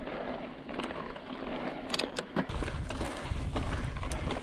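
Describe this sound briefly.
Mountain bike riding over sandstone slickrock: tyres rolling on rock, with scattered clicks and rattles from the bike.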